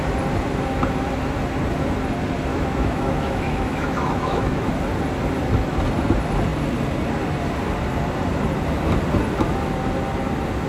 wugu, New Taipei City - Engineering Construction